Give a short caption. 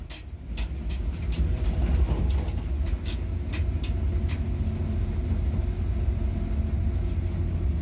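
Motor vehicle engine running under way: a steady low rumble with scattered knocks and rattles.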